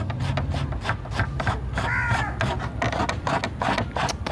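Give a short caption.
A steel knife scraping the scalded outer skin off a boiled buffalo tongue against a metal plate, in repeated quick rasping strokes.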